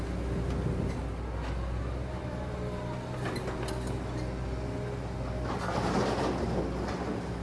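Komatsu PC200 hydraulic excavator's diesel engine running steadily as it digs, with a few sharp knocks and a louder rushing stretch about two-thirds of the way through, as the loaded boom lifts.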